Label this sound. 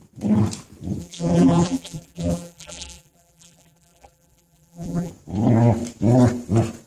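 dog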